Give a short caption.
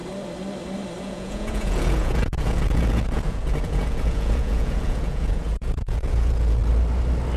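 Light-aircraft piston engine of a Cirrus being started.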